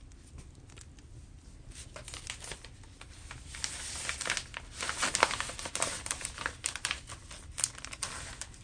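Clear plastic vacuum-sealer bag crinkling as hands open it and push sausages inside. The crinkling starts about two seconds in, is loudest around the middle, then comes in short bursts and stops near the end.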